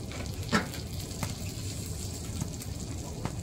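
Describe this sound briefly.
A grilled scallop sizzling in its half shell, hot from the wood stove, with scattered light clicks of metal utensils.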